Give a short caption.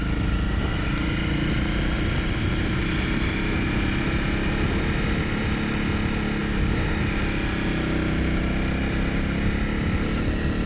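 Honda CRF250's single-cylinder engine running as the motorcycle rides along a wet lane.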